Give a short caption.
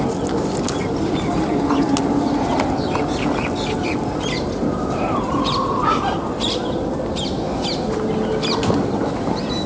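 Scattered short chirps of small birds and chickens, with a few faint wavering calls, over quiet outdoor background.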